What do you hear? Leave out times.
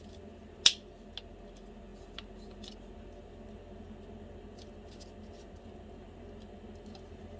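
Light clicks and taps of a 3D-printed PLA N scale passenger car being handled and its body and wiring pressed into place.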